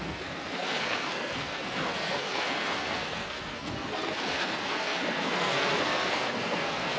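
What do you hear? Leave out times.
Sea water rushing and splashing past a sailboat's hull while under sail offshore, with wind buffeting the microphone.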